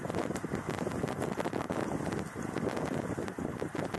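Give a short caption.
Wind buffeting the microphone, a steady rough rumble, with water sloshing and splashing as a man washes his face with water from the pool during ablution.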